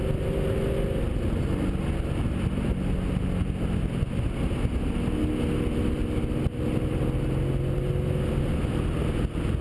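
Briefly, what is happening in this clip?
Nissan 240SX driving at road speed, heard from a camera mounted on the outside of the car body.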